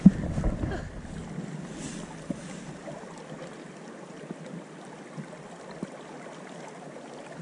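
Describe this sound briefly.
River water rushing past.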